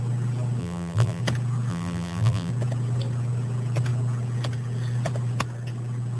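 A steady low hum runs throughout, with about nine sharp clicks scattered irregularly over it.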